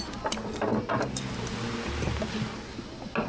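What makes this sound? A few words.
safe-cracking jig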